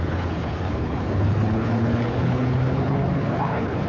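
Steady road traffic noise, with a vehicle's engine droning louder from about one and a half seconds in.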